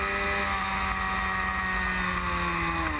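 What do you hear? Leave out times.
1999 Yamaha R6's 600 cc inline-four engine at racing revs, pitch climbing and falling through the gears with brief breaks at each gear change. A constant low wind rumble runs underneath.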